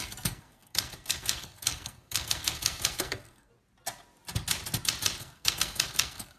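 Manual typewriter being typed on: runs of sharp typebar strikes against the platen, with a short pause a little past halfway.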